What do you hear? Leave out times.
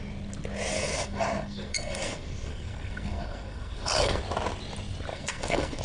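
Close-miked eating of pani puri: crisp puri shells crunching and being chewed.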